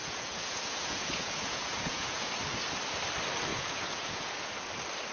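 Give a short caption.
Hurricane rain pouring steadily, with wind tossing the trees.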